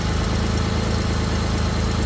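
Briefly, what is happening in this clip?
1964 Mercedes-Benz 220SE's fuel-injected straight-six starting from cold.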